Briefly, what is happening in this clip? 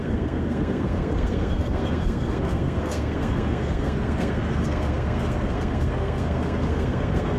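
Four-wheel-drive vehicle driving along a dirt track: a steady engine drone under continuous road and wind noise, heard from a microphone on the outside of the vehicle.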